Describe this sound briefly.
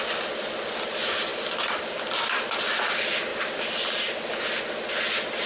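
A sheet of coloured paper being folded and its crease pressed down by hand.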